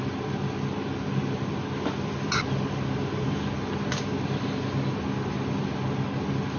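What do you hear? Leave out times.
Steady mechanical hum throughout, with a few short light clicks.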